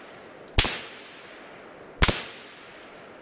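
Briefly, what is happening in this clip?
PTAC AR-15 semi-automatic rifle in 5.56/.223 firing single shots at a slow, even pace.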